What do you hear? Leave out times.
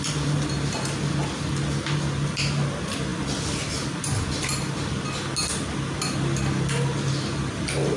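Metal spoon clicking and scraping against a bowl of chicken noodle soup as it is eaten, in irregular light clinks, over a steady low hum.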